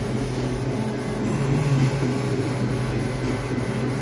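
Anycubic FDM 3D printer running a print: the stepper motors whine in quickly shifting pitches as the print head moves, over a steady hum.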